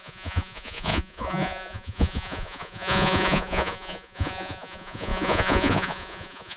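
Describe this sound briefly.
A person crawling over rough lava rock: irregular scraping and shuffling of knee pads, clothing and gear against the rock, with scattered knocks.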